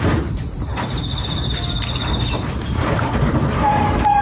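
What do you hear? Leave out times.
Outdoor ambience with a steady low rumble.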